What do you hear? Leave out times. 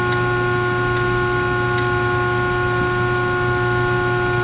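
A 190-ton CNC press brake's hydraulic power unit running with a steady hum made of several fixed tones.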